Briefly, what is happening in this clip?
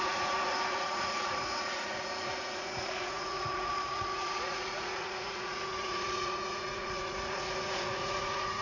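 Radio-controlled scale model helicopter in flight.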